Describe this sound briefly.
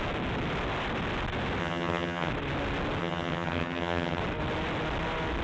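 Snowmobile engine running under way, with wind and track noise, very loud and overloading the on-board microphone.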